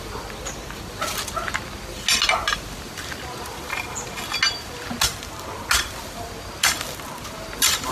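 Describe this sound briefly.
A long wooden-handled garden tool worked through cut grass and earth: sharp, irregular clicks and knocks with stretches of scraping and rustling.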